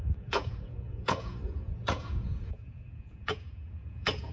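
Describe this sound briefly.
Sledgehammer striking a steel wedge driven into a green white oak log, splitting it.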